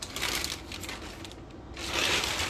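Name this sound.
plastic bag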